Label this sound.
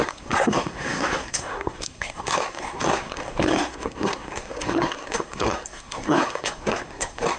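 chewing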